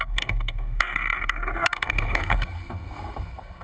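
Wind buffeting a camera microphone on a racing sailboat under way, with a heavy rumble and frequent sharp crackles over the rush of water past the hull. About two-thirds in the buffeting stops abruptly, leaving a quieter, steady rush of wind and water.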